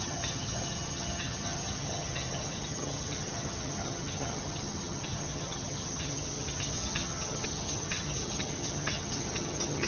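Steady high-pitched insect buzzing with fast regular pulsing, rising slightly in pitch about halfway through, over a low background rumble.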